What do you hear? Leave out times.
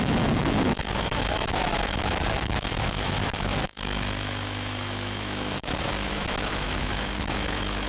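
Steady hiss of an analog FPV video link with the racing quadcopter's motor and propeller whine under it, changing in pitch a few times with throttle.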